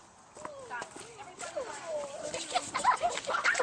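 Children's voices, excited shouting and calling out, growing louder and busier in the second half.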